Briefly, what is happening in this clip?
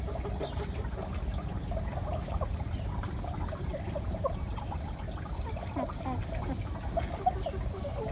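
Chickens clucking softly now and then as they forage, with a few brief high falling chirps. A steady high-pitched hiss runs underneath.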